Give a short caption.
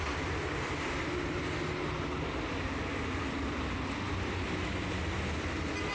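City road traffic: cars driving past on a busy street, a steady low engine rumble.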